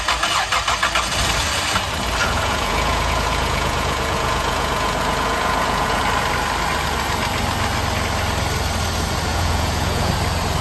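2006 Dodge Grand Caravan's 3.3-litre V6 cranking in quick even pulses, catching about two seconds in and settling into a steady idle.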